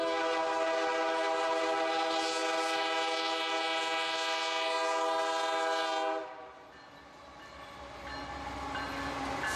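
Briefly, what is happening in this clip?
Diesel freight locomotive's multi-chime air horn blowing a very long blast, a short one and another long one. After the horn stops, the train's rumble and wheel noise rise as it passes close by.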